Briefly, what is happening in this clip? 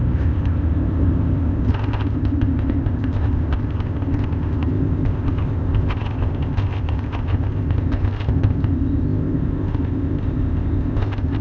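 Steady running drone and road rumble of the small vehicle carrying the camera, with scattered clicks and rattles over bumps in the pavement.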